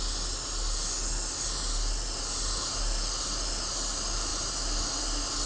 Sound effects > Objects / House appliances
AIRHiss-Blue Snowball Microphone, CU Can, Spray Nicholas Judy TDC
A spray can spraying.
Blue-Snowball, hiss, can, air, Blue-brand, spray